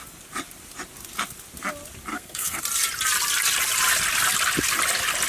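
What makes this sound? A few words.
water pouring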